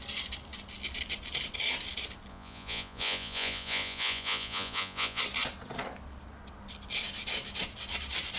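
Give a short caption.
Sharp utility-knife blade paring rigid polyurethane foam in quick, short scraping strokes. The strokes come in several runs with brief pauses between them.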